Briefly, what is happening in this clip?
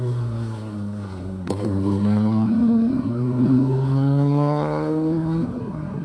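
Small hatchback's petrol engine pulling hard through a slalom course.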